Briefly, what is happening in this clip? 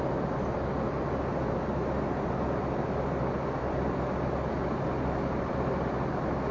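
Steady city street noise, a continuous even roar of traffic.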